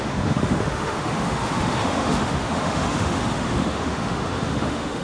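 Steady street traffic noise from passing vehicles on a busy city road.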